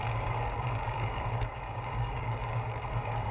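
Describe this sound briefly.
Steady low rumble and rush picked up by a handlebar-mounted GoPro Hero 4 on a moving bicycle: wind across the camera and road vibration carried through the handlebars as the bike rolls along a paved path.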